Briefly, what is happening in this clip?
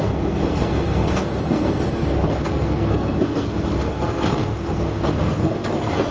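Diesel railcar running along the line, heard from the driver's cab: a steady engine drone with the wheels clicking over rail joints.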